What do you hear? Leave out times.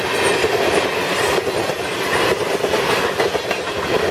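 Freight cars of a long train rolling past close by: a steady rumble of steel wheels on rail, broken by repeated clicks and clacks as the wheels cross rail joints.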